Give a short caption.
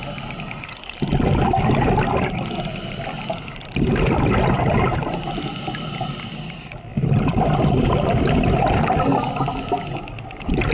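Scuba diver breathing through a regulator underwater.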